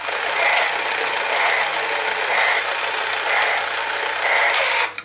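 Small electric motor and plastic gear train of a battery toy train whirring, with a faint pulse about once a second, stopping suddenly about five seconds in. The driven wheel is not turning: a split gear slips out of mesh.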